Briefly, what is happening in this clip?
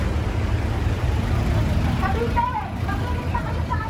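Engine of a parked fire truck running steadily with a deep rumble.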